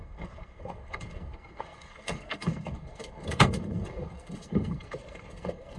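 Sea water lapping and slapping against the hull of a small open fishing boat, with scattered knocks and splashes. The loudest, a sharp knock or slap, comes about three and a half seconds in.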